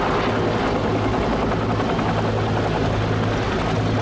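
Several AH-1S Cobra attack helicopters hovering and flying low: a loud, steady drone of two-bladed main rotors and turboshaft engines.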